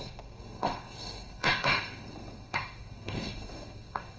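Chalk on a blackboard as lines are drawn: several sharp taps where the chalk strikes the board, with faint scratchy strokes between them.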